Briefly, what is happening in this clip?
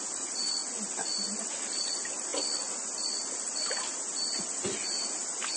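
Insects calling in a steady high-pitched chorus.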